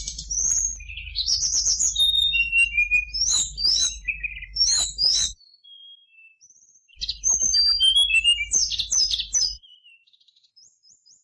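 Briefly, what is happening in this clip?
Hill blue flycatcher (tledekan gunung) singing.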